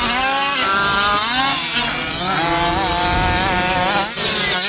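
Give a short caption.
Small two-stroke gasoline engines of fifth-scale RC race trucks revving hard and easing off.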